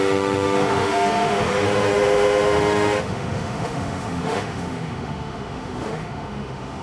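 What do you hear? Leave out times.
Two-stroke Lambretta engine with a TS1 230 kit, breathing through a SIP Nordspeed touring expansion exhaust, screaming at high revs under hard acceleration.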